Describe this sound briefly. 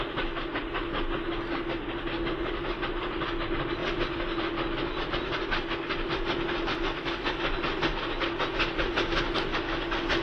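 Steam locomotives hauling a heavy express up a steep gradient: three engines at the head, probably an 0-8-0 tank engine piloting two 2-8-2 tender engines, with another tank engine banking at the rear.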